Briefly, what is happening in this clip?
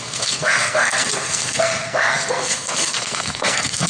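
Pit bull tugging and thrashing on a springpole rope, vocalizing as it pulls, with irregular bursts of dry leaves crackling under its paws.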